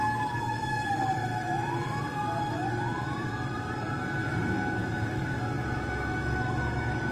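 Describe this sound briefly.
Fire engine sirens at close range over the rumble of engines. One siren glides up and holds a steady tone.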